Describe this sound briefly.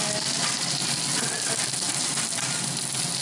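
Food sizzling on a hot teppanyaki iron griddle: a steady frying hiss peppered with many small crackles and pops.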